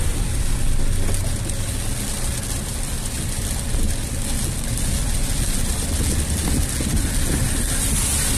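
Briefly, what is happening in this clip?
Heavy rain hissing steadily on a car's roof and windshield, over the low rumble of the car driving on the flooded road.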